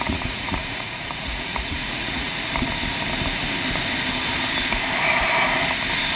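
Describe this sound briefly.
Motorcycle riding at speed on a gravel road: the engine runs steadily under a constant rush of tyre and road noise.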